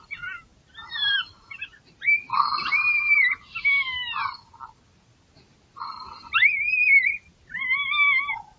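Predator call sounding a string of short, high, wavering squeals that rise and fall in pitch, with a brief pause about halfway through: an animal distress cry used to draw in a coyote.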